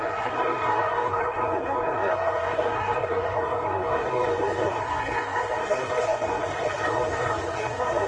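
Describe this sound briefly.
Diesel locomotive horn held in one long, steady multi-note chord, sounding for the grade crossing, over the low rumble of the approaching train.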